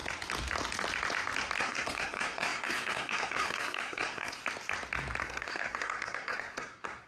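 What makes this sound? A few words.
audience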